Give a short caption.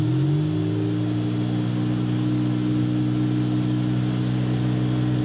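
Greenworks 2000 psi pressure washer starting up and running steadily, its spray hissing into the surface-cleaner tray washer.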